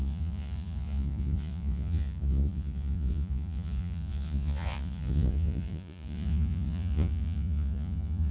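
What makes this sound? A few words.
car engine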